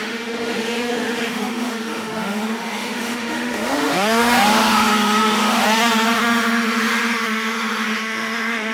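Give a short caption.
Several small 49cc two-stroke dirt bike engines revving hard, their pitch rising and falling as riders accelerate out of turns.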